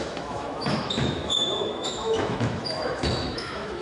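A basketball bouncing on a hardwood gym floor, with several short high squeaks of sneakers, heard faintly in a large gym.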